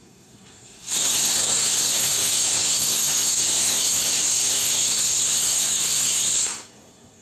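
Stovetop pressure cooker whistling: the weight valve lifts and steam hisses out hard for about five and a half seconds, starting about a second in and cutting off sharply. This is the cooker venting at full pressure, one of the whistles used to time the cooking.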